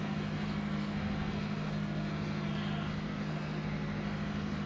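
An engine running steadily, a constant low drone.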